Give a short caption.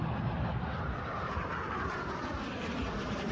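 Jet aircraft flying past overhead: loud engine noise that builds, with a whining tone that falls steadily in pitch as it goes by.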